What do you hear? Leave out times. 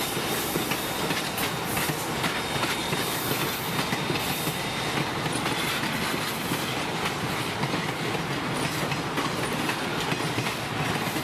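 A steam locomotive and its passenger coaches run past close by in a steady rumble.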